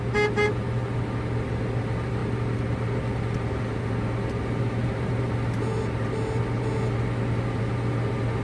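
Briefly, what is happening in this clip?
Steady diesel engine drone of cotton-harvesting machinery.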